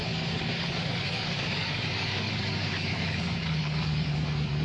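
Car engine running close by at a steady low pitch, growing louder about three and a half seconds in.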